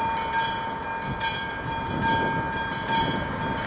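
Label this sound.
crossing bell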